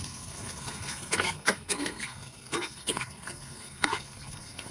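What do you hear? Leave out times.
Food frying in a pan with a steady sizzle, while a cooking utensil stirs and knocks against the pan in irregular sharp clicks.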